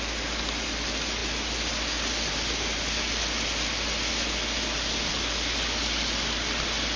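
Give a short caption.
N scale model freight cars rolling past on the layout's track: a steady, even rushing noise of the small wheels running on the rails, with no breaks or single knocks.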